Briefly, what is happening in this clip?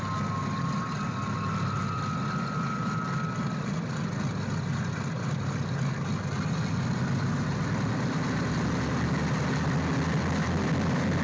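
The Boeing B-29 Superfortress's Wright R-3350 radial engines running with propellers turning, a loud, steady, throbbing drone.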